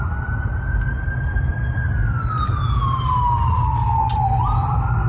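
Emergency vehicle siren wailing: its pitch climbs, then slides slowly down over a few seconds, and jumps back up again near the end. It sounds over a low steady rumble.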